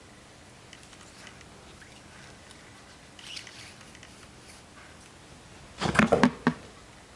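Light scratching and small taps as the pin-tipped ellipse is handled over the paper, then a brief clatter of several sharp knocks about five and a half seconds in, the loudest sound.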